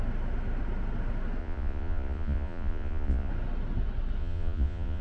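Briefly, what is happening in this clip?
Car heard from inside the cabin: a steady low hum while it stands still.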